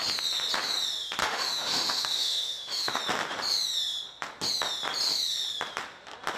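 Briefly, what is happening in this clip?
Firecrackers going off in dense crackling, popping strings, mixed with repeated short high-pitched whistles that slide downward in pitch.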